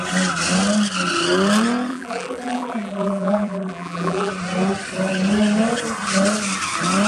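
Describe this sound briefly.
Ford Mustangs doing donuts: the engine revs up and down in waves while the tyres squeal and skid on the pavement.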